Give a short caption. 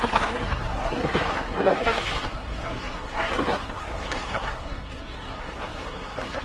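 Shallow river water splashing and sloshing irregularly as a cast net is hauled in through it, over the steady rush of the stream and a low rumble.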